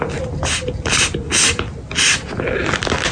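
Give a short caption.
Cardboard box of corn starch being handled and opened.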